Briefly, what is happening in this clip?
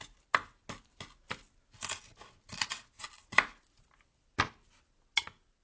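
Knife chopping food on a cutting board.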